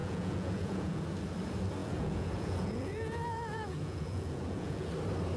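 Steady low mechanical hum of an Aquatopia ride boat moving through the lagoon. About two and a half seconds in, a person's drawn-out voice rises in pitch and wavers for about a second.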